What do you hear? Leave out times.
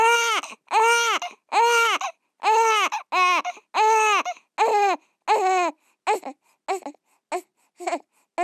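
A baby crying.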